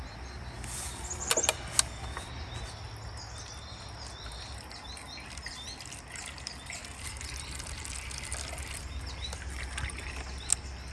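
Water poured from a jug through a cut-off plastic bottle used as a funnel into an RV's fresh-water gravity fill inlet, a steady trickling pour. A few sharp clicks of plastic come about one and a half seconds in and near the end.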